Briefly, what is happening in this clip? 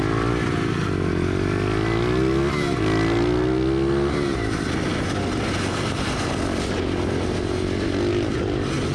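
SSR 110 pit bike's small single-cylinder four-stroke engine running under way, its pitch sweeping up and dropping back again and again as the throttle is opened and closed.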